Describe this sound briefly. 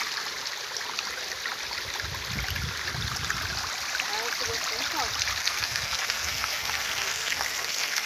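Small shallow stream running and trickling over stones, a steady hiss of water, with a few low muffled bumps.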